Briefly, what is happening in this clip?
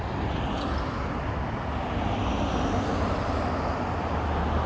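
Road traffic noise.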